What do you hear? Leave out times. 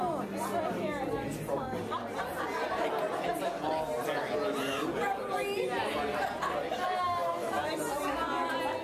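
Many people talking at once at a crowded party.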